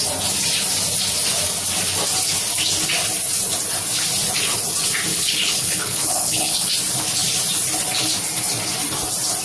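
Shower spray running steadily, the water splashing over a person's body and into a bathtub, with small uneven surges in the splashing.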